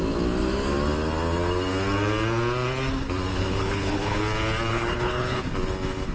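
Yamaha RX100's 98cc single-cylinder two-stroke engine, breathing through an aftermarket expansion-chamber exhaust, pulling under acceleration on the road. The note climbs steadily for about three seconds, breaks briefly and climbs again, then drops to a lower note about five and a half seconds in.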